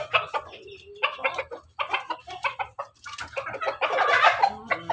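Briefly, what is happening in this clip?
Roosters from a pelung–bangkok–ketawa cross flock crowing.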